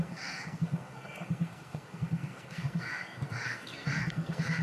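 Emus making a low, rapidly pulsing drumming throb, with a bird cawing over it about eight times in short separate calls.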